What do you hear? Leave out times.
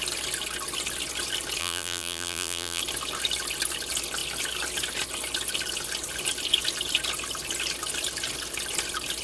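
Aquarium water trickling and splashing steadily.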